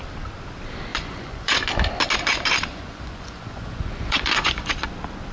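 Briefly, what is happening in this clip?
Footsteps on stony ground.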